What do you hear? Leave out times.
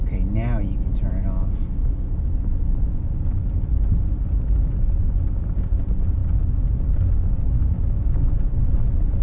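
Steady low rumble of engine and road noise from a truck driving at road speed, heard from inside the cab.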